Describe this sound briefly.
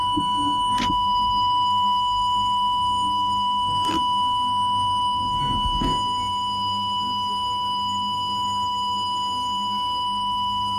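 A steady 1 kHz audio test tone from the test equipment, used as the modulating signal while the CB's FM transmit deviation is set. A few faint clicks from handling the equipment fall over it.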